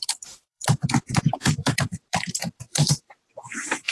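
Typing a short search query on a computer keyboard: a quick, uneven run of keystrokes with a brief pause about half a second in, stopping a little after three seconds.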